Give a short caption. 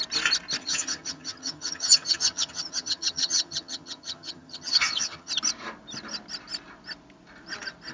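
Common myna nestlings begging.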